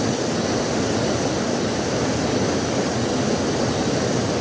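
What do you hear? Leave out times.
Steady rushing of a fast, swollen river over rapids.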